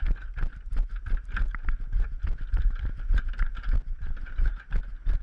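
Running footsteps thudding on the boards of a wooden jetty, several footfalls a second, with wind rumbling on the microphone.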